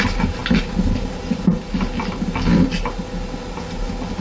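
A sheet of paper rustling and crinkling as it is handled and folded flat on a table, with one sharp knock about one and a half seconds in.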